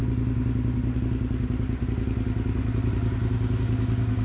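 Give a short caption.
2008 Suzuki SV650's 645 cc V-twin idling steadily through an M4 slip-on exhaust, moments after firing up; the owner calls it excellent running condition.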